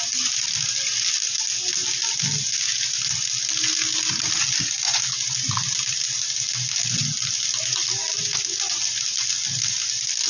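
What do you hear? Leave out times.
Leftover cooked rice sizzling and crackling as it fries in a nonstick frying pan.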